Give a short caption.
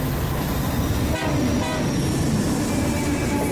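Union Pacific diesel locomotives leading a freight train sound two horn blasts.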